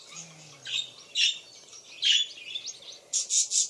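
Budgerigars chirping and warbling, with loud sharp chirps about a second, a second and a half and two seconds in, and a quick run of about four chirps near the end.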